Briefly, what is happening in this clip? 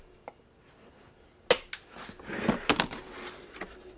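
Handling noise from a black plastic hard tool case and a folding knife being moved about on a bench mat: a few scattered knocks and rubs.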